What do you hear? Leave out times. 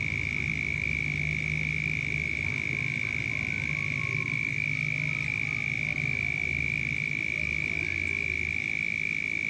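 Night frog chorus: low croaking pulses, over a steady high-pitched drone, with faint short chirps scattered through.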